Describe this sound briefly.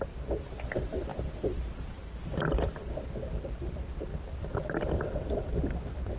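Muffled underwater sound picked up by a submerged camera: a low steady rumble with irregular gurgles and thuds of water moving around the housing.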